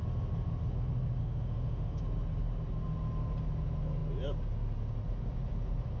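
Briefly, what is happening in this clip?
Peterbilt 379 semi truck's diesel engine heard from inside the cab while driving, a steady low drone whose pitch shifts a few times.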